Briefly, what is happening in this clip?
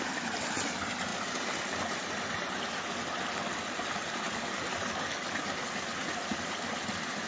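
Small, partly frozen creek running and trickling over an ice-crusted cascade: a steady rush of water.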